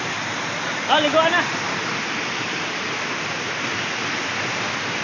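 Water running down a rocky waterfall cascade, a steady rushing noise. A voice calls out briefly about a second in.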